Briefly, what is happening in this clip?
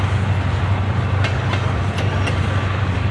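Union Pacific freight train's diesel locomotives pulling out slowly, with a steady low engine drone.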